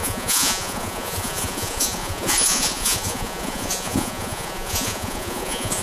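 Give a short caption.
Irregular metallic clinks and clanks of hand tools and parts being handled at a vehicle's engine.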